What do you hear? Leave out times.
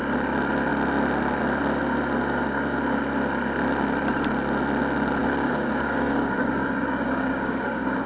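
Honda XR125L's single-cylinder engine running while the motorcycle is ridden.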